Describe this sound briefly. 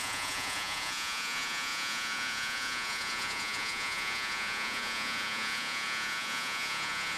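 Corded reciprocating saw with a Diablo blade cutting through a control arm bolt rusted solid into its bushing. After some light clicks as it is set in place.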